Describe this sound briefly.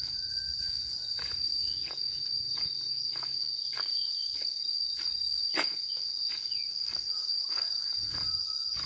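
A steady, high-pitched drone of insects, with the light, irregular ticks of footsteps on the path.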